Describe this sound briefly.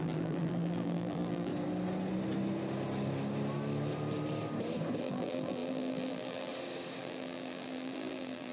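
John Deere 8520 light pro stock pulling tractor's turbocharged diesel engine running flat out under full load as it drags a weight-transfer sled, a loud steady engine note.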